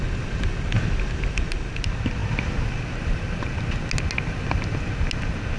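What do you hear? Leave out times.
Suzuki V-Strom 650's V-twin engine running at low road speed, a low rumble under steady wind hiss on the microphone.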